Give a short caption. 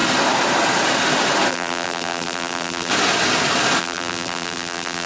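A small engine running steadily, with a dense, even noise and no change in pace.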